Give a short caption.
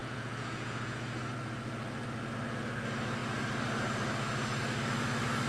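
Freight train passing close by: the low, steady engine hum of its diesel locomotives.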